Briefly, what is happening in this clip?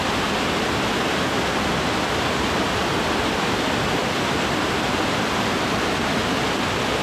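Small waterfall cascading over rocks: a steady, even rush of water.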